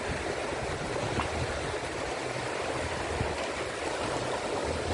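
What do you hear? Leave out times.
Small waves breaking and washing in over a shallow sandy shore: a steady hiss of surf, with wind rumbling on the microphone.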